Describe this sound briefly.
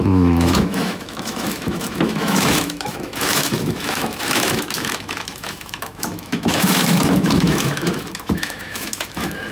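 Plastic packaging crinkling, with irregular knocks and taps as hands handle a model aircraft fuselage and work at its canopy quick-release latch.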